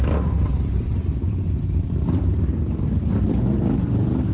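Loud, steady low engine rumble.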